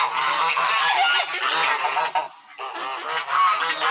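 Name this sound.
goose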